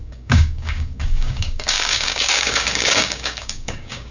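Foil trading-card pack wrapper being torn open and crinkled, after a light tap about half a second in.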